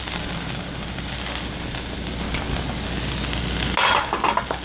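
Oil sizzling steadily in a hot skillet over a portable gas burner. About three and a half seconds in come a few sharp knocks as the pan is set back down on the burner grate.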